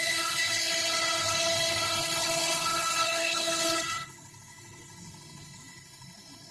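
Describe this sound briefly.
CNC router spindle running with its bit carving lettering into a wooden board: a steady high whine with several clear tones.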